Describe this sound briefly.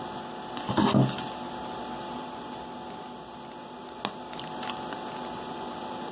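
Handling noise from crafting by hand.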